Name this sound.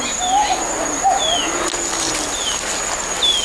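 falling coconut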